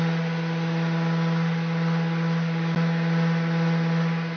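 Festool random orbital sander running steadily on solid oak with 150-grit paper: a steady motor hum with a hiss of abrasion, easing slightly near the end.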